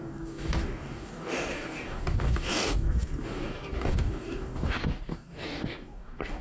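Footsteps and scuffs of a hiker walking down a rocky trail over loose stones, with several sharp knocks and a brief rush of noise about two and a half seconds in.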